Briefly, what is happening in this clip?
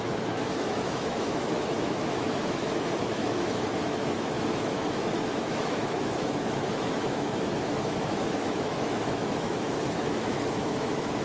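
Steady, loud industrial machinery noise from a paint-shop production line.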